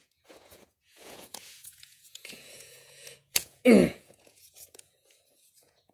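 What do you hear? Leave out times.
Plastic wrestling action figures being moved and knocked together by hand, with rustling of clothing: scattered clicks, taps and rustles.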